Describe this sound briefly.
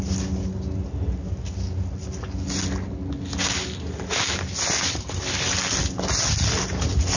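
Footsteps crunching irregularly through dry leaf litter and twigs.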